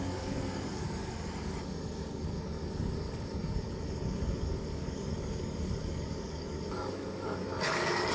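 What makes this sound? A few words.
hydraulic breaker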